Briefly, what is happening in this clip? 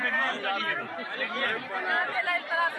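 Speech only: several people talking over one another in Hindi.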